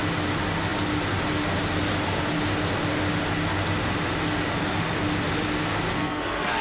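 Steady hum of factory machinery with a constant droning tone. Near the end the sound drops a little and a faint whine rises and falls.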